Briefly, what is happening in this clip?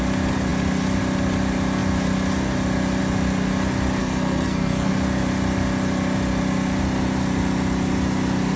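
An engine idling steadily, a constant hum that holds the same speed throughout.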